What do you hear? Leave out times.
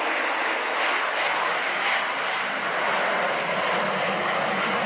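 Jet engines of a Southwest Boeing 737 running loud as it rolls down the runway.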